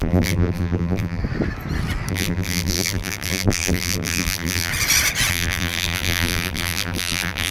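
A large flock of gulls calling as they swoop in over bread on the ground, with strong wind buffeting the microphone, the wind rumble being the loudest part.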